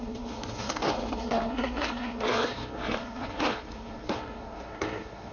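Scattered clicks and knocks of a clear plastic tackle tray being picked up from a bag and carried, with footsteps on a hard floor, over a steady low hum.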